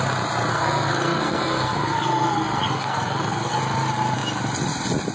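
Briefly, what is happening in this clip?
Small dirt bike's engine running as it is ridden, revving up and down.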